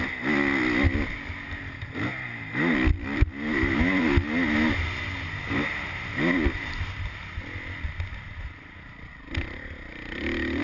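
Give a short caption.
Honda CRF450R motocross bike's single-cylinder four-stroke engine revving hard and dropping off as the rider opens and rolls off the throttle around the track. The pitch rises and falls repeatedly, with brief quieter spells when the throttle is closed.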